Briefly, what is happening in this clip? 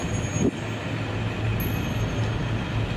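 Steady road traffic noise with a low engine drone underneath.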